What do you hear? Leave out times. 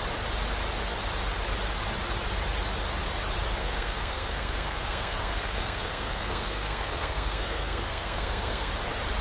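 Static from an untuned analog television: a steady, unbroken hiss of noise, brightest in the treble.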